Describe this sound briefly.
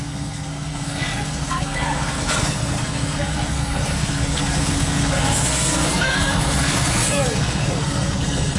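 A car engine running with a steady low hum that slowly gets louder.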